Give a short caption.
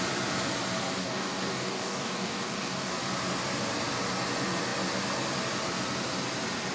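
Steady whooshing fan noise of rack-mounted network switches and the room's cooling in a comms room, with a faint steady tone through it.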